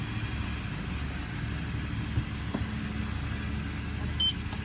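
A steady low mechanical rumble, with a short high beep about four and a half seconds in.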